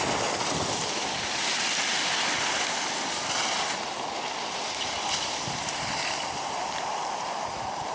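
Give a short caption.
Skis sliding and scraping over hard-packed snow through a series of turns, with wind rushing over the microphone.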